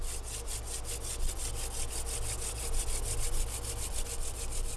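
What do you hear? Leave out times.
Hand-drill friction fire: a wooden spindle spun rapidly back and forth between the palms, rubbing and rasping in the notch of a wooden hearth board.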